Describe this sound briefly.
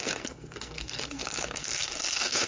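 Foil wrappers of Topps Chrome baseball card packs being torn open and crumpled by hand, a run of crinkling and tearing bursts with short pauses between packs.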